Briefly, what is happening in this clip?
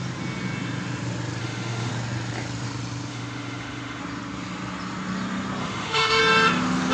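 Road traffic going by with a steady engine hum.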